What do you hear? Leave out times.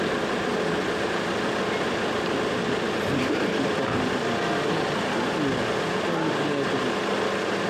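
Street ambience.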